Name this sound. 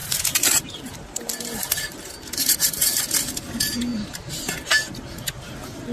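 tableware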